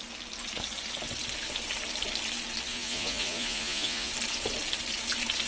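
Flour-dredged turkey tenders pan-frying in butter in a skillet: a steady crackling sizzle, with a few light ticks as a spoon stirs a saucepan of simmering water, over a steady low hum.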